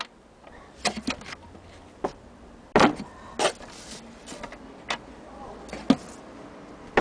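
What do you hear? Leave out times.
Irregular knocks and clicks of wood and metal, singly and in short clusters with quiet gaps between: the wooden cover and case of an antique hand-crank sewing machine being handled and fitted in place.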